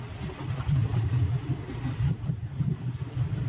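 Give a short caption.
Express train of old ICF coaches running at speed, heard from on board: a steady heavy rumble with scattered sharp clicks from the wheels and track.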